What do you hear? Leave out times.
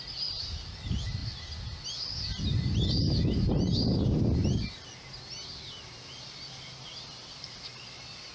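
Many birds chirping and twittering in short, high calls.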